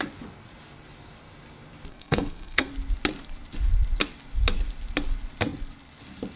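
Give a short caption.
Wooden spatulas scraping and knocking against a large metal pot as tiny dried fish are stir-fried, over a light sizzling hiss.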